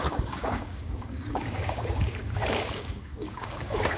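A few soft, irregular splashes and sloshes of river water, about a second apart, over a steady low rumble of wind on the microphone.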